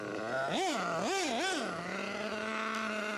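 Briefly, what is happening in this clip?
Losi 8IGHT-T 1/8-scale nitro truggy's glow engine running, settling back to a steady hum between quick throttle blips.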